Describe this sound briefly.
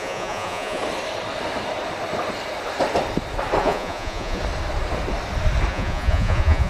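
Tram running along its track.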